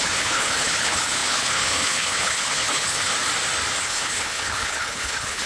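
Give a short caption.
Lionel O-27 toy steam locomotive and freight cars running on three-rail tinplate track: a steady rumble of wheels and motor.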